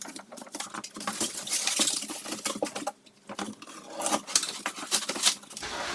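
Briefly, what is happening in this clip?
A cardboard shipping box being opened by hand: a close run of crackles, scrapes and rustles as the tape along the seam gives and the flaps are pulled back.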